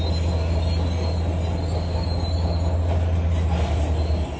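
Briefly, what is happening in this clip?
Zoomlion crawler bulldozer's diesel engine running steadily under load with a low drone, while its steel tracks squeal and grind as it pushes gravel.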